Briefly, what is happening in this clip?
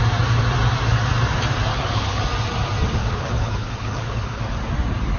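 A vehicle engine idling nearby, a steady low rumble, with people talking in the background.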